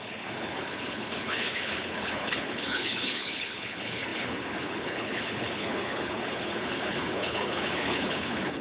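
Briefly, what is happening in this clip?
A freight train of covered hopper cars rolling past, a steady rumble of wheels on rail.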